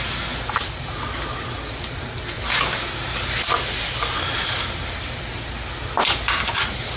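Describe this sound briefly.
Scattered sharp clicks and light plastic knocks as gloved hands unclip and handle wiring connectors on a V6 engine's intake, over a low steady hum.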